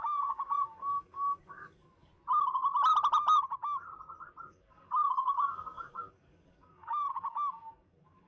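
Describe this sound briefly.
Zebra dove (perkutut) cooing.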